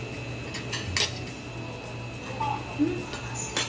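Forks and spoons clinking and scraping on ceramic plates as two people eat, with a few sharp clinks, the loudest about a second in and just before the end.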